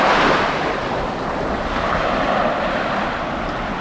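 Gentle surf washing up a sandy beach: a steady hiss of water that swells briefly near the start.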